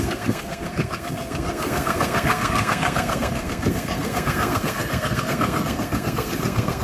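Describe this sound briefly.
Passenger train running at speed, heard from aboard a coach: a steady rumble with the wheels clattering over rail joints.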